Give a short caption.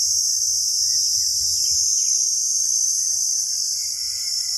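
Early-morning farmland chorus.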